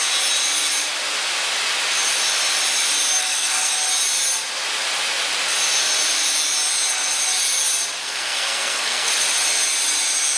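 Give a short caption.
Oxy-fuel cutting torch on a track carriage hissing steadily as it cuts a bevel in a steel plate.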